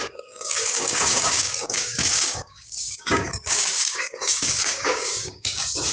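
Clear plastic outer sleeves of vinyl LP records crinkling and rustling as a hand flips through a stack of records, in several bursts with short pauses between them.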